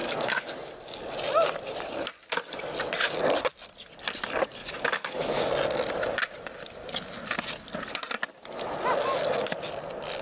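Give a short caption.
Skateboard wheels rolling over rough asphalt, a steady gritty rumble broken by sharp clacks of the board's tail and wheels hitting the ground.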